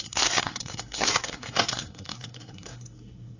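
Foil card-pack wrappers crinkling and rustling as packs of baseball cards are handled and opened, with small clicks and taps of the cards. A few louder crinkles come about half a second in, again around the middle, then it settles to lighter handling.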